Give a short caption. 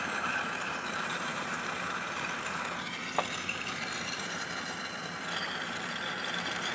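Jeweller's soldering torch flame hissing steadily while sterling silver is heated for hard soldering.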